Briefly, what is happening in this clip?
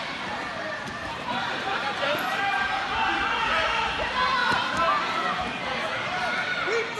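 Spectators' voices shouting and talking over one another at a youth wrestling bout.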